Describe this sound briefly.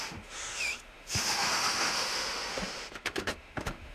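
A rubber balloon being blown up in two long breaths, with a brief squeak of the stretching rubber between them. Under it runs the faint hiss of a car radio tuned to static between AM stations.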